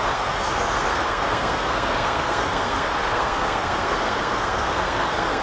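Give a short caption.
Pileated woodpecker pecking at a rotting, moss-covered snag.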